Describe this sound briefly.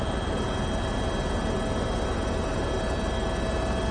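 Tour helicopter in cruise flight, heard from inside the cabin: a loud, steady drone of rotor and turbine, a deep rumble with several steady whining tones above it.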